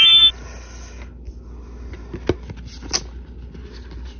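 A loud rising tone cuts off about half a second in. Then come soft handling sounds of trading cards and booster-pack wrappers, with two small clicks.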